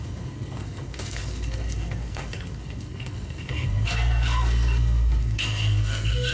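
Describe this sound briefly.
Metal spatula scraping and tapping against a wok as a thin egg omelette is fried, loosened and folded, with the egg sizzling.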